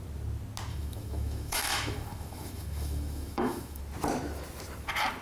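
A sharp hard knock about one and a half seconds in, then several short rubbing strokes as a cloth wipes a Huawei Nova 3i's glass back.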